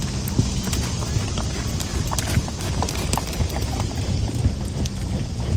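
Horses' hooves trotting on an arena's sand footing: soft, scattered hoofbeats over a low, steady background rumble.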